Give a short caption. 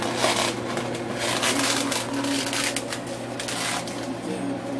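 Steady mechanical hum, like a kitchen fan or appliance running.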